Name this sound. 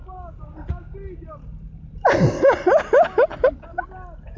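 man shouting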